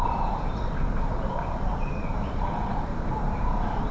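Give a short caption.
Birds chirping over steady outdoor background noise: a continuous run of short, repeated chirps at one pitch.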